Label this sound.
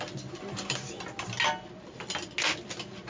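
tripod stand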